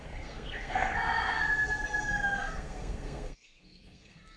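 A rooster crowing once: a single drawn-out call of about two seconds at a held pitch, over a steady low rumble. All sound cuts off abruptly about three and a half seconds in.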